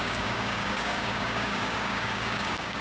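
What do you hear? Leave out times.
Handling noise from a plastic wire-marking tool and a bundle of insulated wires: a few sharp clicks over a steady low hum and hiss.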